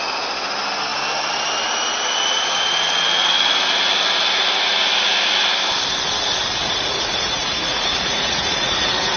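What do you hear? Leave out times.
Radio-controlled model helicopter spooling up on the ground.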